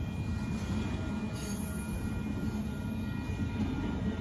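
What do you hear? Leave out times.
Double-stack intermodal freight cars rolling past: a steady, loud rumble of steel wheels on rail, with a thin high squeal from the wheels over it.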